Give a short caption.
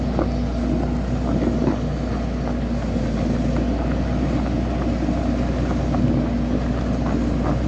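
Tractor engine running steadily under load, with scattered knocks and rattles as the log-laden forestry trailer rolls over the rough, rutted track.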